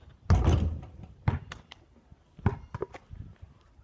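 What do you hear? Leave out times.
A basketball thudding again and again: bouncing on hard ground and striking the hoop's backboard and rim.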